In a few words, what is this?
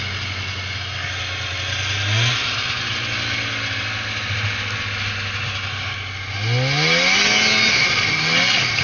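snowmobile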